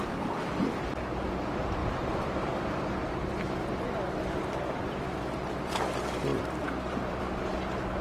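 Outdoor sea ambience: a steady wash of water and wind around a concrete breakwater, with a low steady hum beneath it. Short sharp sounds come right at the start, about half a second in and about five and a half seconds in.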